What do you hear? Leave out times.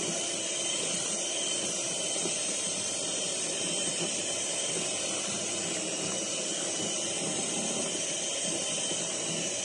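Electric hand mixer running steadily at speed, its beaters whipping egg-white meringue in a plastic bowl as softened butter is worked in for Swiss meringue buttercream.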